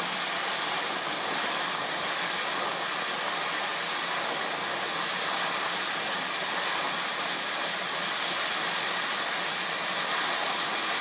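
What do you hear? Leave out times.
Jet car's turbine engine running steadily with flame blasting from the exhaust: a continuous loud roar with a steady high whine over it.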